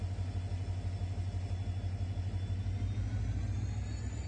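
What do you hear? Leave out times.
An engine idling steadily close by, with a loud, even low throb.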